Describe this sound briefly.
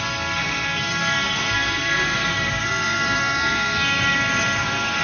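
Loaded freight flatcars rolling past with a steady rumble.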